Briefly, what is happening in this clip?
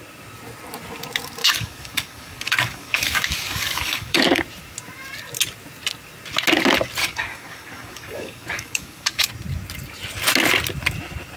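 Irregular clicks and knocks of hand food preparation in a kitchen: hard items tapping and clattering.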